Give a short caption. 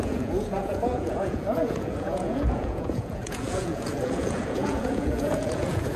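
Indistinct background chatter of several people talking, with a couple of brief knocks.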